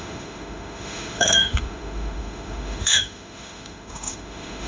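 Metal fork clinking twice against a glass, about a second and a half apart, the glass ringing briefly after each strike.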